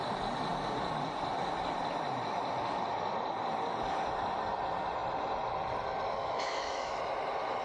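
Radio-controlled model tow truck driving, with a steady truck-engine sound whose pitch rises and falls in the first couple of seconds, and a short hiss like an air brake about seven seconds in.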